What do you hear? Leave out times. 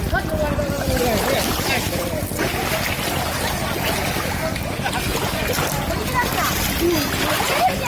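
Indistinct voices of several people talking and calling out in the background, over a steady low rush of wind on the microphone.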